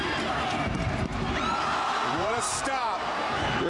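Stadium crowd noise: a steady hubbub of many voices with individual shouts rising out of it.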